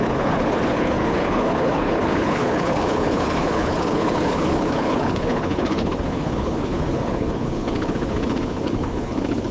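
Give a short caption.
Cogwheel (rack) train running downhill: a steady, loud drone of its motors and the cog gear meshing with the rack rail, mixed with wheel-on-rail noise.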